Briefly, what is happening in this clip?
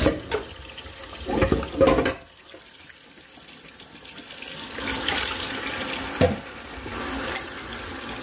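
Kitchen tap running into a stainless steel sink as dishes are rinsed by hand.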